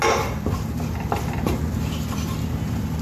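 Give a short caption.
Metal spatula scraping and clinking against a stainless steel pan while stirring chopped garlic in oil.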